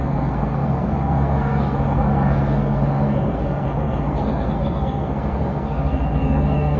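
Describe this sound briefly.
Steady low hum of an engine or motor running at a distance.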